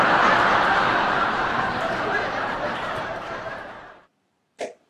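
A person's long, breathy sigh, loudest at first and fading out after about four seconds.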